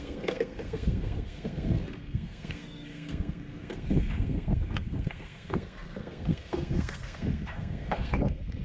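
Wind buffeting the helmet-mounted microphone: a loud, uneven low rumble with irregular gusty thumps.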